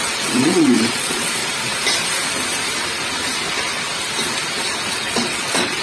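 Ground beef sizzling as it browns in a hot wok, stirred with a metal spatula that clicks against the pan a few times.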